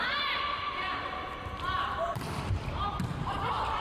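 A volleyball thumping a few times in a reverberant sports hall, about two seconds in, as the ball is bounced and struck for a serve, with voices around it.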